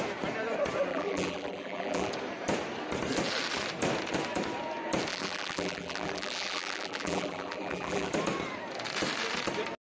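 Aerial fireworks bursting overhead: a rapid, irregular run of sharp bangs and crackles, several each second, with people's voices underneath.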